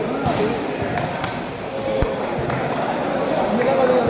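A few sharp thuds of a sepak takraw ball being kicked during a rally, over steady crowd voices in a large hall.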